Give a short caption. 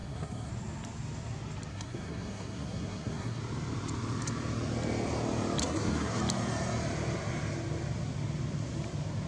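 Road traffic.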